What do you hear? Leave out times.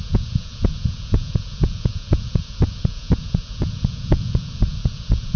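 A fast human heartbeat, its beats coming in an even, unbroken rhythm over a low hum.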